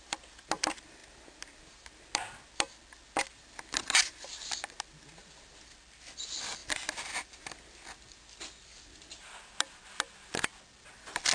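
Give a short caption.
Irregular rustling, scraping and sharp clicks of close handling among a small dog's fluffy bedding.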